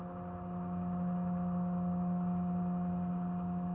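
Towboat's diesel engines droning steadily across the river: a constant low hum with a few fainter, higher steady tones above it.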